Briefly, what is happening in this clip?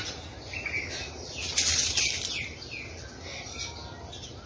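Birds calling in the trees: repeated short chirps.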